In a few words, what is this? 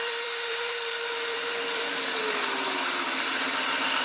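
power tool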